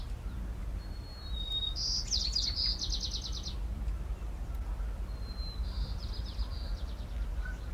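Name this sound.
songbird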